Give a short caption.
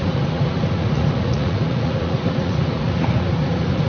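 A steady mechanical hum with a few faint ticks.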